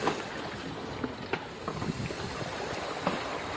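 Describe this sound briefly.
Water splashing and sloshing as the knobby tyres of a four-wheel-drive power wheelchair churn through shallow water, with wind buffeting the microphone.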